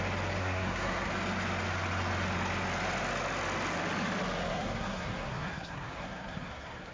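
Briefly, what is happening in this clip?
Steyr tractor's diesel engine running as the tractor drives past, with a steady low hum.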